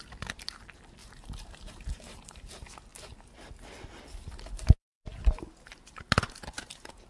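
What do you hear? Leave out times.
A dog eating slowly from its food bowl, chewing with irregular crunches and clicks of its teeth.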